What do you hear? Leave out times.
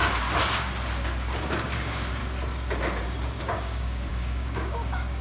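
Excavator's diesel engine running steadily while its demolition grapple rips into the building's front, with repeated cracking, creaking and crashing as framing and debris break and fall.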